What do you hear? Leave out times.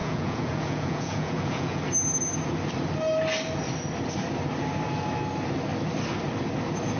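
Diesel locomotive engine idling steadily at close range, with a few brief squeaks and a light clink as the coupling gear is worked.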